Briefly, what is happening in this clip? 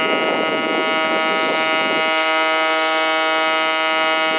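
A steady electric hum.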